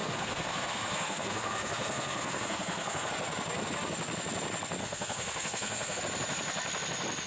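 CH-47 Chinook tandem-rotor helicopter hovering low and settling onto the ground: loud, rapid rotor-blade chop with the high whine of its twin turboshaft engines, which dips slightly in pitch near the end.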